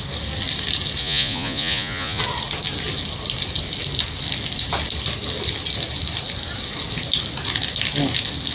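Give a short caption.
Masala-coated tilapia pieces shallow-frying in oil in a steel pan on a gas stove: a steady, quiet sizzle with many small crackles and pops.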